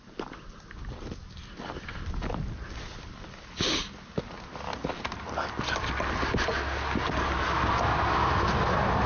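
Footsteps and scuffs on gravel and loose rock as a person climbs a rocky outcrop, with scattered taps and scrapes. Over the second half, a steady rushing noise with a low rumble builds and stays to the end.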